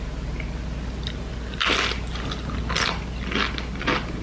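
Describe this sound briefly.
Tortilla chips bitten and chewed close to the microphone: a few sharp crunches.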